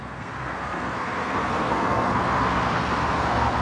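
A car passing on the street, its tyre and engine noise a steady hiss that grows louder over several seconds as it approaches.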